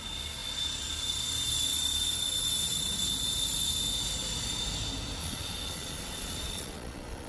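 High-pressure air hissing with a steady high whistle as a scuba tank's fill hose charges a PCP air rifle, stopping about a second before the end. Then a single sharp shot from the shrouded side-lever PCP air rifle, a chronograph test shot.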